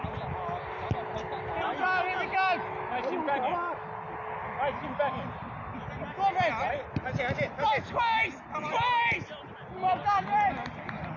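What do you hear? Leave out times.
Football players shouting to each other during play.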